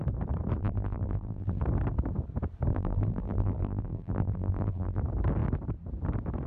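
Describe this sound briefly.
Wind buffeting the microphone on a sailing boat at sea, over the wash of the water.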